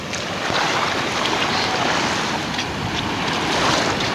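Shallow river water lapping and washing in small ripples over a sandbank, a steady rushing hiss.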